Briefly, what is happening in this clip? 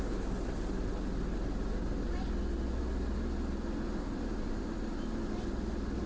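Car engine idling while the car stands still, heard from inside the cabin as a steady low hum.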